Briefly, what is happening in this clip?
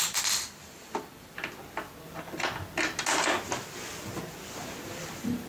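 Small nuts or screws and a tool being worked into the back of a Singer Promise 1408 sewing machine's plastic housing: irregular small clicks, taps and light metallic rattles.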